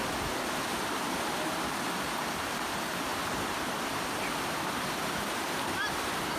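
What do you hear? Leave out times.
Sea surf breaking and washing up the beach: a steady, even rush of waves.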